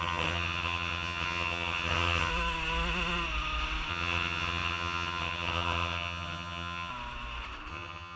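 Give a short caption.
Dirt bike engine heard up close from the rider's own bike, revving up and shifting through the gears.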